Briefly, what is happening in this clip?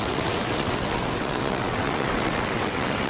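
Ocean surf breaking and washing up onto a sandy beach: a steady rush of noise.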